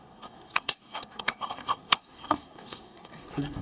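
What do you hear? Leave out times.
Handling noise from a DSLR camera being moved and positioned by hand: scattered sharp clicks and knocks.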